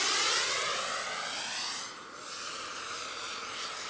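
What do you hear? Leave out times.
Turbine engine and rotor of a large SA-315B Lama scale RC model helicopter in flight, with a steady high whine over the rotor noise.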